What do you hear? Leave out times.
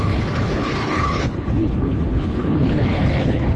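Wind rushing over the microphone and road and engine noise from riding on a motorbike through traffic.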